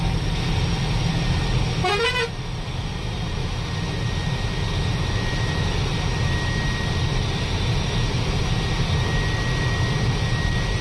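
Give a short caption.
Steady low rumble of a sleeper bus on the road, engine and road noise.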